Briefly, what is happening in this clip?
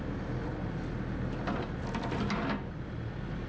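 Excavator engine running steadily while its toothed bucket moves oak logs, with scattered knocks and clunks of the bucket and shifting logs.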